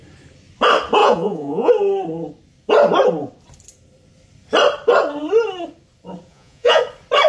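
Siberian husky puppy barking and yowling in play: four bouts, each opening with sharp barks that draw out into wavering, bending yowls, with short quiet gaps between.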